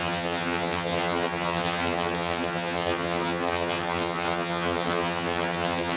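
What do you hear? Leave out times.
River rapids rushing over a rock ledge.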